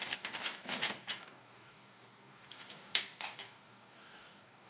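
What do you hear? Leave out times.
Phillips screwdriver turning a screw out of a sheet-metal plate.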